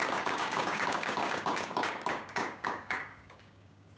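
A small audience applauding, the dense clapping thinning to a few last separate claps about three seconds in and then stopping.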